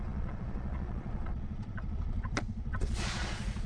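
Kenworth T680's diesel engine idling steadily, heard inside the cab. About two and a half seconds in there is a sharp click, then a hiss of released air lasting about a second, typical of the truck's air brakes.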